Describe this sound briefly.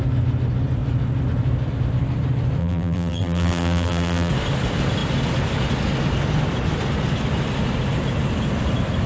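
A John Deere 9670 STS combine's diesel engine runs steadily with a constant low hum.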